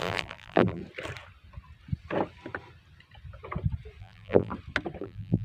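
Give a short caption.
Irregular knocks, bumps and rustles of handling inside a small fishing boat, with a few louder thumps against the hull.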